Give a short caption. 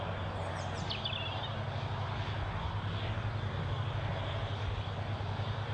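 John Deere tractor's diesel engine running steadily under load as it pulls a tined cultivator through tilled soil, a constant low drone. A few short bird calls sound over it, and the drone is a little quieter for the last part.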